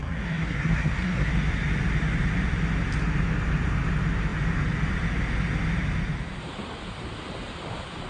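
Wind rushing over the microphone on a ferry's open deck, mixed with the sea and a low steady hum from the ship. The sound drops to a softer rush about six and a half seconds in.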